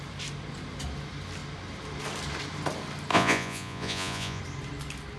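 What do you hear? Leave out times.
Dry split firewood sticks knocking and clattering against each other as they are pulled from a stacked woodpile: a string of sharp irregular knocks.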